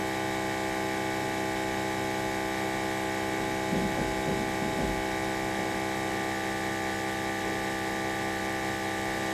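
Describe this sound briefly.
Steady electric hum of the OM-518Plus repair machine's built-in vacuum pump running, an unchanging drone with many overtones.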